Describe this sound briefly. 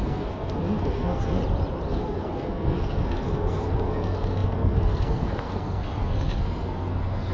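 A spinning reel being wound in against a hooked fish, under a steady rumbling outdoor background noise.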